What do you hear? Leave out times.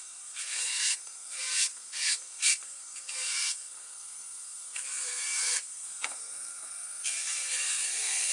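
Electric nail drill running with a steady high whine, its sanding bit grinding against artificial nails in repeated passes.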